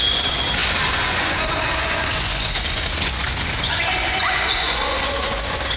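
Indoor futsal play on a wooden court: the ball thudding and bouncing off feet and floor, with short squeaks of shoes and players' voices in the hall.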